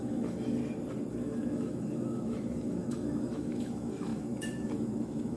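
Scattered light clinks of ceramic dishes and metal cutlery over a steady low restaurant din, the sharpest clink about three-quarters of the way through.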